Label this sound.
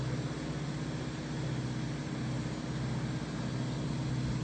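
locomotive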